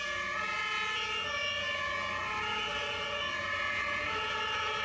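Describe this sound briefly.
German two-tone emergency-vehicle sirens (Martinshorn) sounding continuously, stepping evenly between a high and a low tone. More than one horn is sounding at once, out of step with each other, over a low vehicle rumble.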